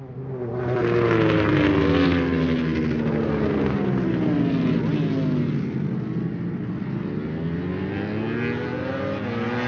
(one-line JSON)
{"title": "Donington Park Circuit, Derby, United Kingdom - British Motorcycle Grand Prix 2004 ... free practice ...", "date": "2004-07-23 10:20:00", "description": "British Motorcycle Grand Prix 2004 ... free practice ... part two ... one point stereo mic to mini disk ...", "latitude": "52.83", "longitude": "-1.38", "altitude": "94", "timezone": "Europe/London"}